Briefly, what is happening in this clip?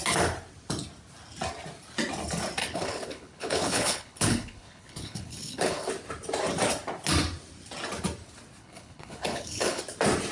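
A fingerboard's deck and wheels clacking and tapping on cardboard ramps and a felt tabletop.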